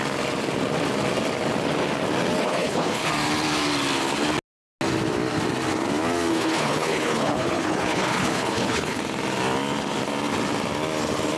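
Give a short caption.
Four-wheeler (ATV) engine running hard, its pitch rising and falling again and again as the throttle is worked over rough ground.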